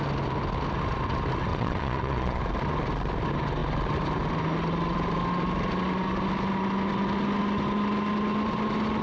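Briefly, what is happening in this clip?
Onboard sound of a Mini ROK kart's Vortex 60cc two-stroke engine at racing speed.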